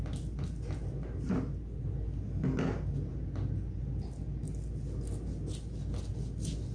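Wide flat brush spreading glue over a finished diamond painting, its bristles rasping across the resin drills in a run of short, faint strokes. Two soft knocks come about one and a half and two and a half seconds in, the second one louder.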